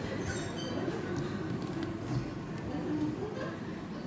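Indistinct background voices and general hubbub of a busy shop floor, with no clear words.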